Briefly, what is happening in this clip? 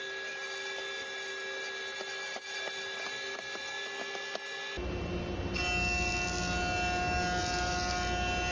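A thickness planer running steadily, with a few light clicks.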